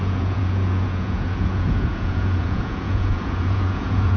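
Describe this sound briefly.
Class 143 Pacer and Class 150 diesel multiple units pulling out, their underfloor diesel engines running under power with a steady low throb as the coaches pass.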